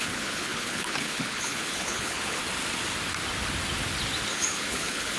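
Steady outdoor bush ambience, a soft even hiss, with a few faint short high chirps and a couple of sharp clicks. The loudest click comes a little past halfway, with a brief low rumble just after it.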